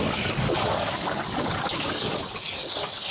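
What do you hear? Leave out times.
Wind buffeting the microphone over water lapping and splashing against the hull of a drifting boat, with small scattered knocks.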